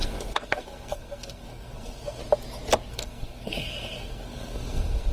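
Small metallic clicks and clinks as a hairpin clip is pushed through the throttle cable end on a Yamaha F70 outboard's throttle lever, securing the adjusted cable, with a brief squeak about four seconds in.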